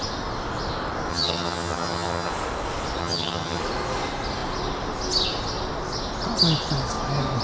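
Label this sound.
bird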